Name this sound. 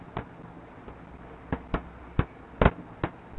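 stylus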